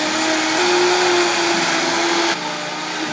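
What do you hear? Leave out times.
Vitamix blender motor running at speed, blending a thick load of frozen banana, cauliflower rice and ice.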